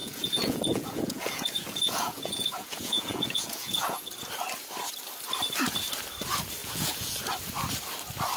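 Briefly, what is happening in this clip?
Footsteps crunching and scuffing on a stony dirt track, with dogs walking close by on the stones. A faint high ringing comes and goes.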